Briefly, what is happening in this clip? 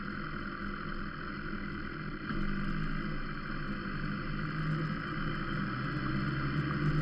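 Sport motorcycle engine running at low revs while riding slowly.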